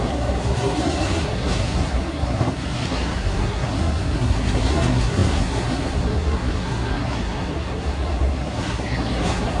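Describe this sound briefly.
Freight train of autorack cars rolling past at close range: a steady rumble of steel wheels on the rails.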